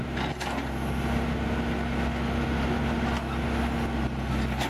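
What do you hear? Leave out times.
John Deere 310G backhoe loader's diesel engine running steadily under load while the backhoe boom and bucket are worked, with a few knocks along the way.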